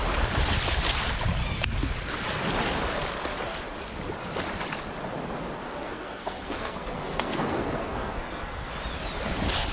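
Wind buffeting the microphone over small waves lapping at the water's edge, with a fish splashing in the shallows as it is landed and handled. The wind rumble eases in the middle and picks up again near the end.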